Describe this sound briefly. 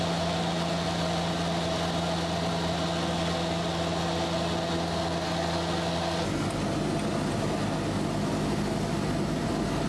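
Steady drone of a Cessna's piston engine and propeller heard inside the cabin.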